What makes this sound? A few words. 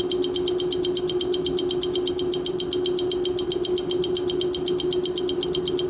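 clicking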